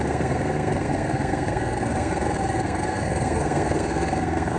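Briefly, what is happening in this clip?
Kawasaki Ninja RR 150's two-stroke single-cylinder engine running at low revs as the bike rolls slowly, its pitch rising and falling a little. Engines of other motorcycles riding close ahead mix in.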